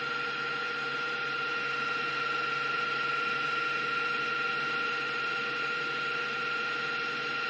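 KitchenAid Professional 5 Plus stand mixer running steadily, its wire whisk beating egg whites as they foam and rise. A constant motor whine with one clear high tone.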